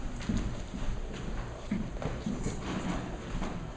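Footsteps of shoes on a wooden floor, about two steps a second.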